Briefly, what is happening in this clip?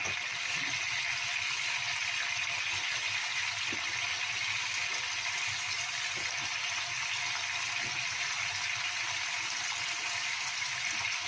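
Salmon steaks sizzling in a little hot oil in a wok.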